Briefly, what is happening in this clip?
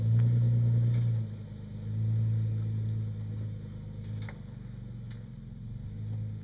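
Toyota FJ Cruiser's 4.0 L V6 engine pulling in low gear up a rocky trail.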